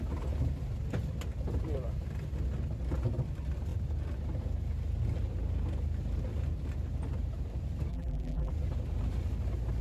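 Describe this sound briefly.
Isuzu Elf microbus's diesel engine running steadily, heard from inside the cab, with the body knocking and rattling as it drives over a rough, potholed dirt road.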